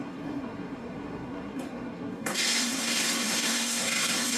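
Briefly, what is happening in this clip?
Electric arc welding on sheet metal: a steady machine hum.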